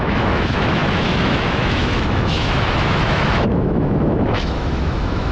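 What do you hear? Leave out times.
Wind buffeting the camera microphone during a parachute descent under canopy.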